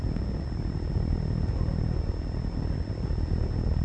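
Steady low room hum with a faint, constant high-pitched whine: the background noise of the hall's microphone and sound system, with no speech on the microphone.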